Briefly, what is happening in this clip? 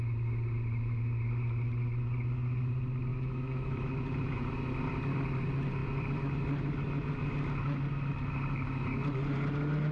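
Sport motorcycle engine running steadily while the bike is ridden along a road.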